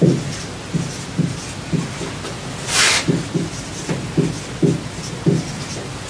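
Marker pen writing on a whiteboard: a faint, uneven string of short soft taps and strokes, with one brief hiss about three seconds in.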